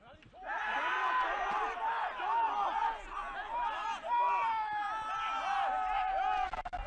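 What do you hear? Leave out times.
Football match sound: players' calls and a few ball kicks.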